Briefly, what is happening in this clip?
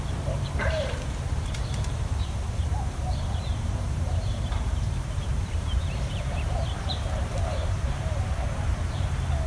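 Park ambience: a steady low rumble with faint birds calling and chirping throughout.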